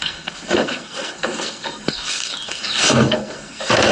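Small birds chirping in short falling calls, with light clicks. Near the end comes a louder rattle and scrape as a metal wheelbarrow is handled and moved.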